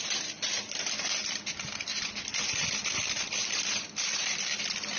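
Aluminium foil crinkling and crackling as hands fold and crimp it closed around a wrapped fish parcel, in an irregular run of crackles.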